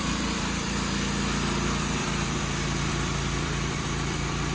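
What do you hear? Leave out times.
Engine of a Wood-Mizer portable band sawmill running steadily while the band blade cuts lengthwise through a small pine log, squaring a face 90 degrees to the first flat.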